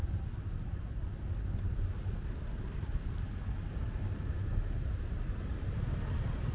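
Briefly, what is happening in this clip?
Steady road traffic noise: vehicles running and passing, with a heavy low rumble.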